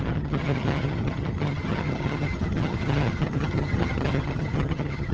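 Wind rushing over a GoPro Hero Session mounted on a moving car's windshield, a loud steady buffeting on the microphone. A thin, high whistle wavers in and out through the middle, caused by the camera sitting too close to the upper edge of the windshield.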